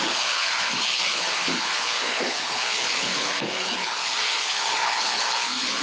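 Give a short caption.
Electric sheep-shearing handpieces running steadily as two shearers cut the fleece off sheep, a continuous even machine buzz with the comb and cutter working through wool.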